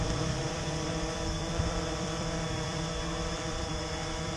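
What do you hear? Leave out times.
DJI Phantom 3 Standard quadcopter hovering on Master Airscrew propellers: its four motors and props give a steady, many-toned whirring hum, with wind rumbling on the microphone underneath.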